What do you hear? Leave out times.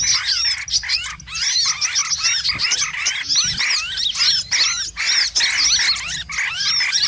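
Bird-lure call recording: a dense chorus of many small birds chirping and trilling over one another, without a break.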